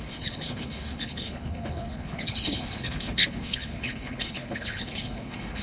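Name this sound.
lovebird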